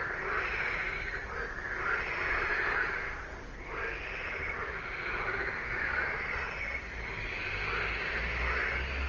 Runkeler Str., Beselich Niedertiefenbach, Deutschland - frog concert at midnight
Niedertiefenbach, Runkeler Str., midnight, I've never heard frogs before at this place, within the village. Curious since when they're here, have to ask.
(Sony PCM D50, DPA4060)